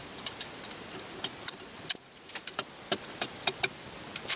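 Small metal parts of a turbocharger's variable-geometry vane mechanism clicking and clinking as they are handled and fitted by hand, in irregular sharp ticks.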